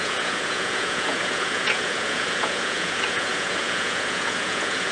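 Steady outdoor hiss, like wind or running water, with a few faint clicks from metal parts as a wheel is worked onto a hand tractor's axle.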